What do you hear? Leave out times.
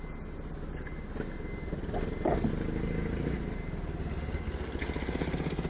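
Car engine idling, heard from inside the stationary car's cabin.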